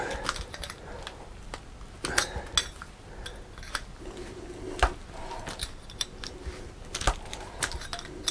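Hand-operated copper pipe expander being squeezed on the end of a copper pipe: irregular sharp metallic clicks and clinks from the tool's handles and expanding head against the pipe.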